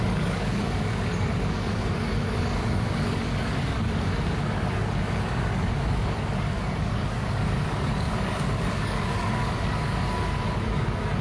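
Steady road traffic at close range: cars and motor scooters driving past, with their engines and tyres on asphalt blending into a continuous, even noise.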